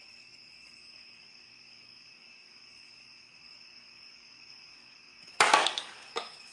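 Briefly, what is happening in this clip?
Plastic Gatorade bottles bursting with sharp, loud pops, blown by the gas pressure of baking soda reacting with vinegar.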